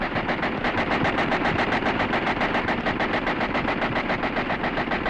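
Machine gun firing one long continuous burst of rapid, evenly spaced shots.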